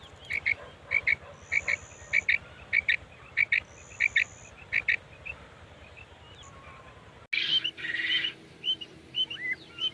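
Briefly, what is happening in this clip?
Quail calling across several separate recordings: first rapid high trills and a long trill.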